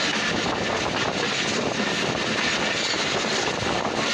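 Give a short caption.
Passenger train running along the track, heard from an open coach doorway: a steady, loud rolling noise of steel wheels on the rails, with scattered clicks from the track.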